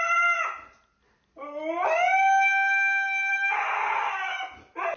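Husky howling with its head raised. One howl ends just under a second in; after a short pause a second long howl rises in pitch, holds steady, then turns hoarse and breaks off near the end.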